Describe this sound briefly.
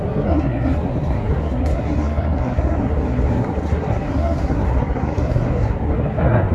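Boat's engine running steadily, a low drone under an even rush of noise.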